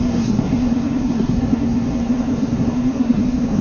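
Steady low hum with faint hiss: room tone.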